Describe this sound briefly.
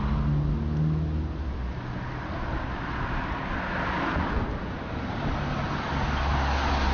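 Road traffic.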